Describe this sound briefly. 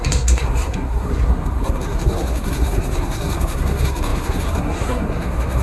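Colored pencil shading on sketchbook paper: a faint, steady scratching of the pencil tip on the paper.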